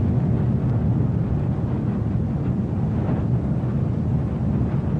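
A steady low rumbling roar with no clear pitch, like a heavy rushing noise.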